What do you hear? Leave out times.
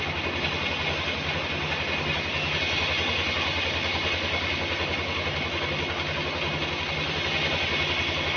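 Large sawmill band saw running and cutting lengthwise through a big trembesi (rain tree) log: a steady machine hum under a constant hiss of the blade in the wood.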